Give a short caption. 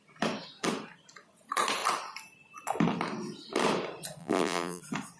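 Slate pencil being bitten and chewed.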